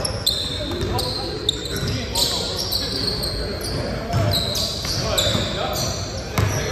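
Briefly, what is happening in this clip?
A basketball bouncing on a hardwood gym floor, with players' voices echoing in a large gym.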